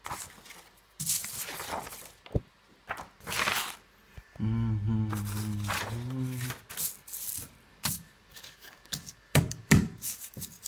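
Paper instruction sheets rustling and punch-out card pieces of a cardboard model kit being handled, with sharp taps and clicks of card on a wooden table. A low voiced hum lasts about two seconds near the middle.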